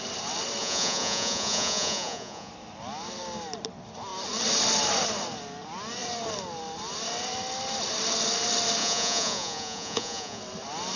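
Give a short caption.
Motorcycle engine running under way, its pitch rising and falling again and again as the rider opens and closes the throttle through the bends. A hiss of wind rush swells and fades over it.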